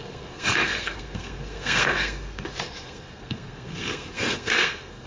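Knife slicing a peeled apple into thin slices on a wooden cutting board: five separate cuts, each ending on the board, the last three close together about three and a half to four and a half seconds in.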